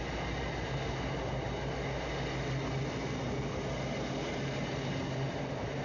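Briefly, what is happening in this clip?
Greater Anglia Class 321 electric unit being hauled past at speed by a locomotive, its wheels running on the rails.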